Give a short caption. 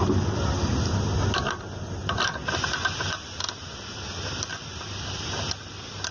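Hand ratchet wrench clicking in quick irregular runs as a bolt on the car's underside is turned.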